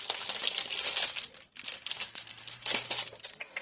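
Crinkling and rustling from rummaging through a box of artificial flower stamens, a dense string of small crackles with a short lull just under two seconds in.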